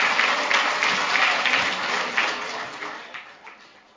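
Audience applauding at the close of a speech, the clapping dying away near the end.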